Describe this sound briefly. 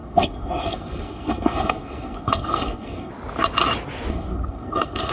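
Small knife slicing a red bell pepper on a metal pan, the blade knocking down onto the pan with each cut: several sharp knocks.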